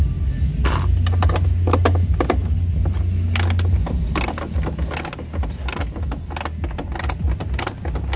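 Hand socket ratchet clicking in short, quick runs of clicks, loosening the bolts on a riding mower engine's shroud.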